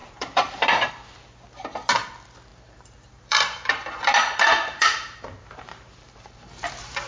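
Ceramic dinner plates clinking and clattering as they are taken out of a cupboard and handled. The clatter comes in a few short bursts, and the densest, loudest run is about three and a half to four and a half seconds in.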